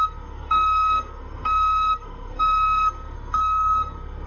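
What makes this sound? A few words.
backup alarm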